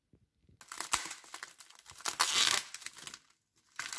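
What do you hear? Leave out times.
Plastic cling film on a meat tray being torn and crinkled in several bursts as a tomahawk steak is unwrapped.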